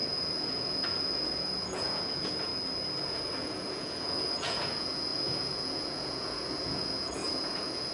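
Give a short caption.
Factory machine running with a steady high-pitched whine over a dense mechanical noise.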